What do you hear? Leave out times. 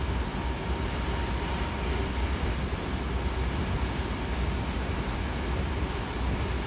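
Hankyu Kobe Line commuter train running at speed, heard from inside the car: a steady low rumble of the wheels and running gear on the rails.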